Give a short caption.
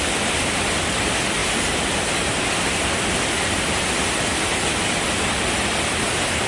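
Steady, loud rush of white water cascading over rocks in a series of small falls.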